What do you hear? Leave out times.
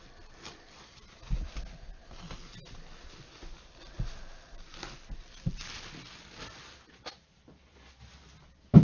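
A sealed trading-card box being unwrapped and opened by hand: packaging rustles and scrapes in irregular bursts.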